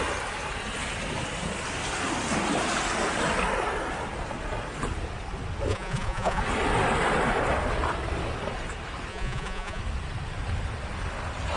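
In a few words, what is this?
waves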